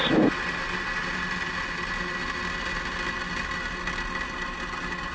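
Falcon 9 rocket engines just after liftoff, heard faintly through the launch webcast feed as a steady rushing hiss with a faint whine.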